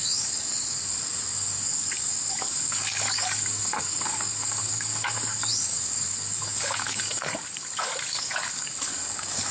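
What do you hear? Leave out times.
Insects droning steadily at a high pitch, with short rising chirps now and then. Occasional splashes and clicks come from fish moving in a plastic bucket of water.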